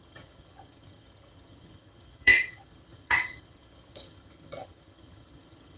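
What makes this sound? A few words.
cooking pot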